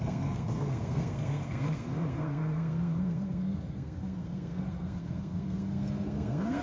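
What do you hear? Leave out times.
Several GT race car engines running at once, idling and being blipped as the cars pull away one after another.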